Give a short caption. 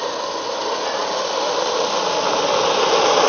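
Wooden carruzzuna cart rolling downhill on asphalt on ball-bearing wheels, a rattling rumble that grows louder as it approaches.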